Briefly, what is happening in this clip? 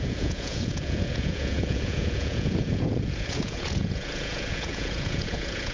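Vauxhall Frontera 4x4's engine pulling along a rutted muddy track.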